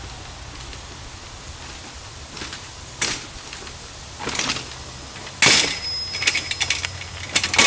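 Surly Big Dummy steel long-tail cargo bike rolling down rock ledges, its tyres knocking over the rock and the rack and frame clattering with each drop. The loudest knocks come a little past halfway through and near the end, with lighter rattling between them.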